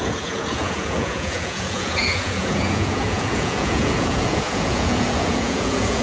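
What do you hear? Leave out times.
City street traffic: motor vehicles running and passing on the road.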